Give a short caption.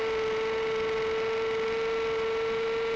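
Electric motor and pusher propeller of an XUAV Skysurfer at steady cruise throttle.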